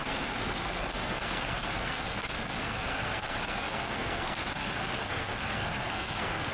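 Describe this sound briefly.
Steady rain drumming on an iron roof and the wet ground, a dense hiss full of fine drop ticks.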